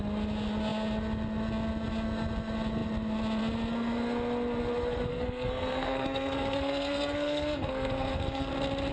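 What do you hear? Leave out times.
Suzuki GSX-R750 sportbike's inline-four engine running hard at speed, with wind rush.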